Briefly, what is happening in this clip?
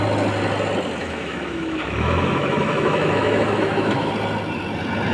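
JCB backhoe loader's diesel engine running at close range, its note rising and falling several times as it is throttled up and down while manoeuvring.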